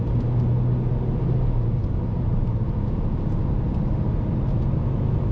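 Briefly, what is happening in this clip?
In-cabin sound of a 2012 Mazda 5's 2.0-litre petrol four-cylinder engine running under steady road and tyre noise while driving.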